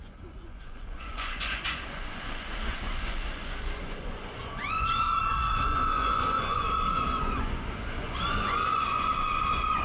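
Roller coaster train rumbling along its track, with a few sharp clacks about a second in. The rumble grows louder as the train speeds up into the dark, and two long, high-pitched squeals are heard over it, one about four and a half seconds in and the other near the end.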